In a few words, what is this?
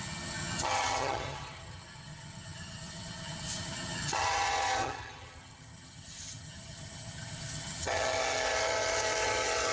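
train horn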